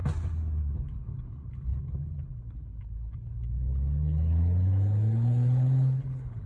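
BMW E90's N55 turbocharged straight-six, running on an MHD stage 2+ tune, heard from inside the cabin: it runs steadily, then about halfway through accelerates hard with the pitch rising for a couple of seconds, and drops off abruptly near the end.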